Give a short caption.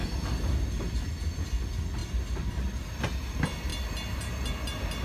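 Freight train of covered hopper cars rolling slowly past: a steady low rumble of steel wheels on the rails, with a few sharp clicks as the wheels run over the track.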